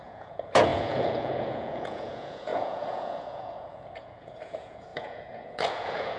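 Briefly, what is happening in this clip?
Pickup ice hockey in an indoor rink: several sharp bangs of pucks and sticks striking the boards and ice.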